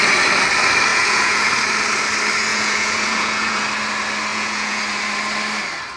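Red countertop blender running steadily with a steady motor hum, pureeing a thick mix of soaked cornbread, milk, cream, eggs and roasted corn for a bread-pudding base, then winding down and stopping near the end.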